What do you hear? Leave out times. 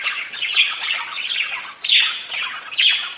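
Pet budgerigars (budgies) chattering: a dense, continuous stream of chirps and warbles.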